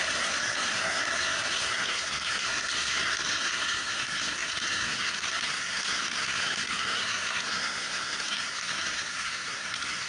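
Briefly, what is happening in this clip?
Motorcycle on the move, heard from its own onboard camera: a steady rush of wind and road noise over a faint engine note that rises and falls gently with the throttle.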